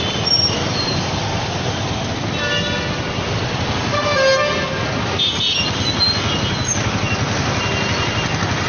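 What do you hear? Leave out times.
Busy road traffic: a steady rumble of engines and tyres.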